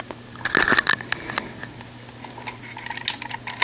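Slide of a clear plastic Colt M1911A1 airsoft spring pistol being worked back by hand. A quick cluster of clicks and rattles comes about half a second in, then a few lighter clicks; the slide is drawn only partway, short of full cock, to avoid a dry fire.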